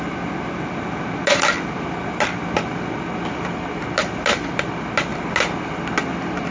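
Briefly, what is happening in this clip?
A plastic TV remote control being handled by a baby: irregular sharp clicks and knocks, one to three at a time, as it is tapped, pressed and knocked about.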